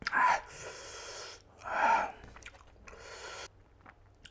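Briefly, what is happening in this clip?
Close-miked chewing of a mouthful of rice and smoked pork, with wet smacking mouth noises. There are a few short louder mouth sounds.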